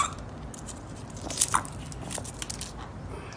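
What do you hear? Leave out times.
African grey parrot biting and tearing a dry leaf held in its foot.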